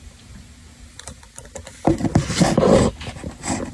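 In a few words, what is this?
handling noise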